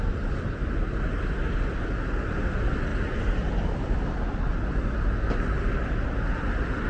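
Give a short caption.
Steady outdoor city ambience: a continuous low traffic rumble with an even hiss over it.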